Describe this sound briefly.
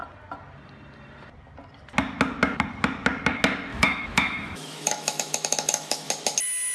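Hand carving of wood with chisels and gouges: quick runs of sharp scraping and tapping strokes.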